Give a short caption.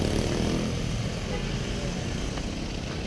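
Jammed street traffic: steady engine rumble from nearby vehicles.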